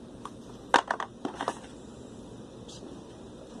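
Stiff cardboard hero cards from 5-Minute Dungeon being handled and slid against one another: a short run of sharp clicks and scrapes between about one and two seconds in, the first the loudest.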